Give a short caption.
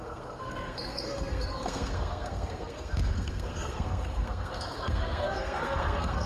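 Basketball game in a gym: a basketball bouncing on the hardwood floor and voices calling out on the court.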